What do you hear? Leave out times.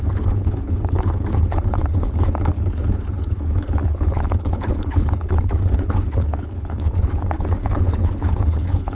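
Mountain bike rolling fast down a dirt singletrack: wind buffeting the camera microphone as a steady low rumble, over constant rattling and knocking from the knobby tyres and bike going over bumps and stones.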